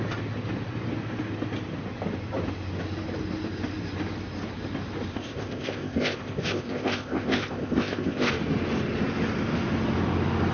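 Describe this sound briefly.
N scale model freight train running on the layout.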